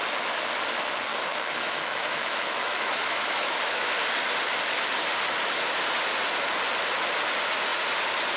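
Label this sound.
firecrackers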